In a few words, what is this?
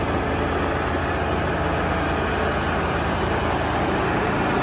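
wood chipper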